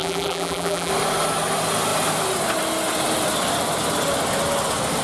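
MAN cement mixer truck's diesel engine running steadily as the truck drives along the street, a loud even rumble with a low steady hum through it.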